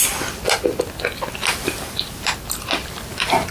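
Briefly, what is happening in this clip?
Close-miked chewing and wet mouth smacks of a person eating a strawberry and fresh-cream dessert.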